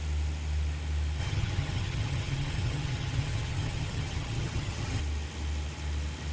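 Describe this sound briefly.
A stationary diesel passenger train idling with a steady low hum.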